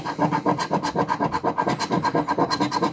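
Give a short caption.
A large metal coin scraping the coating off a scratch-off lottery ticket in rapid back-and-forth strokes, with a few brief pauses.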